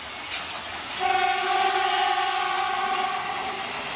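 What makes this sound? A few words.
train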